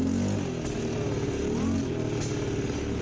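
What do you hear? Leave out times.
ATV engine running under way.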